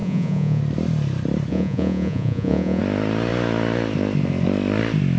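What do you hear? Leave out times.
Off-road motorcycle engines revving, the pitch repeatedly climbing and dropping as the riders work the throttle and gears.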